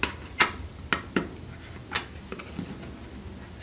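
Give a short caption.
Sharp, irregular little clicks, about nine of them, as small track nails are popped up out of the roadbed under model railroad flex track, metal tool and nails ticking against the rails.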